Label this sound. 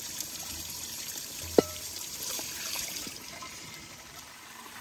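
water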